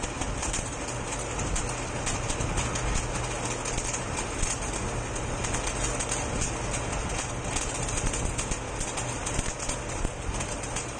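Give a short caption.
Electric arc welding on a large steel spiral pipe: a steady, irregular crackle of the arc with a low hum underneath.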